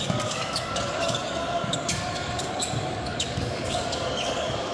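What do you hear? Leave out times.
A basketball being dribbled and sneakers squeaking on a hardwood gym floor during live play, echoing in a large hall, over a steady murmur of voices.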